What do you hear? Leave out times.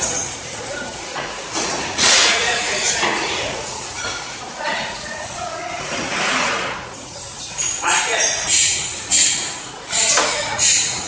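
Knocks, clinks and scrapes of hands and utensils working dough on a stainless-steel counter, over a steady low hum, with faint voices in the background.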